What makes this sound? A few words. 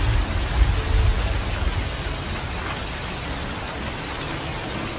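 thunderstorm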